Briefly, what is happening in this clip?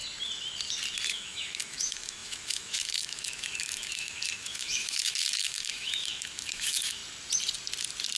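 Small birds chirping and calling on and off, over scattered light clicks and crinkles of handled packaging.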